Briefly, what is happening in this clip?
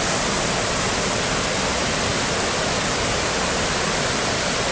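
Water rushing and splashing down the rocky cascades of a small waterfall on a woodland creek, as one steady loud rush.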